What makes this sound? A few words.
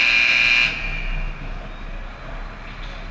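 buzzer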